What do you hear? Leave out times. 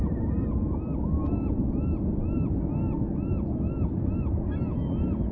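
A flock of large waterbirds calling.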